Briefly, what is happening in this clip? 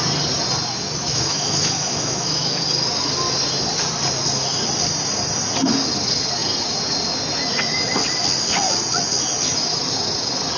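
Steady high-pitched chorus of insects.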